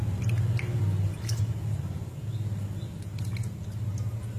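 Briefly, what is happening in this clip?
Soft wet squishing and small splashes as fingers squeeze and pick the dark innards out of freshwater mussel meat in a metal bowl of water, with a few faint clicks, over a steady low hum.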